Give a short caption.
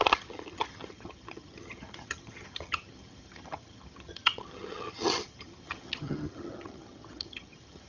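Close-miked eating of tempura-battered fried chicken wings: crisp crunching bites and wet chewing, with sharp crackles of the batter coming at irregular moments.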